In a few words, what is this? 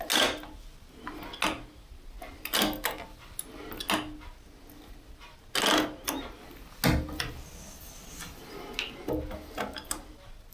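milling machine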